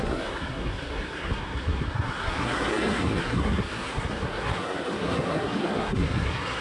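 Sea waves washing and breaking against shoreline rocks, with gusts of wind buffeting the microphone.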